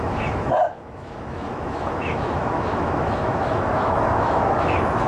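One short, loud bark-like animal call about half a second in, over a steady background of noise, with a few faint high chirps every couple of seconds.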